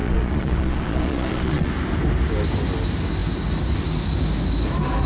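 LNER Azuma train rumbling past the platform. About halfway through, a high metallic squeal from the train sets in and holds until near the end.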